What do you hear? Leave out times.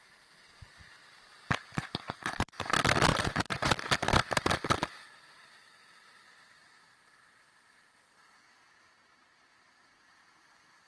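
Waterfall rushing faintly and steadily.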